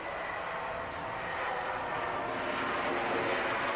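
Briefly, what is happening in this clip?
CFM56 jet engines of a Boeing 737-700 rolling out just after touchdown.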